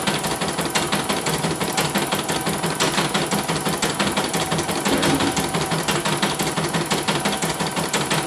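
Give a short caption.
CNY E900 portable computerized embroidery machine stitching a design: a fast, even clatter of needle strokes that keeps a steady pace.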